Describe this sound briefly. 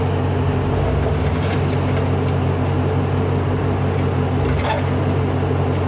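Engine of a rock-crawling 4x4 running at low, steady revs as it creeps over boulders, with a couple of brief rises in revs.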